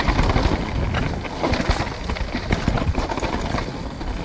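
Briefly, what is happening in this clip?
Downhill mountain bike ridden fast over rough ground, heard from a rider-mounted camera: wind rushing over the microphone with a constant clatter and knocking from the bike and tyres on the trail.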